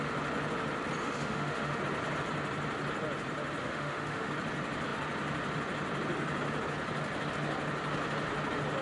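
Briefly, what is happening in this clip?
Diesel engine of a MAN refuse truck running at low speed, a steady hum, with voices in the background.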